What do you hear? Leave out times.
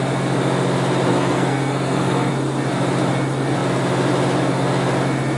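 AC arc welder humming steadily while its current runs through a dead alkaline D-cell battery.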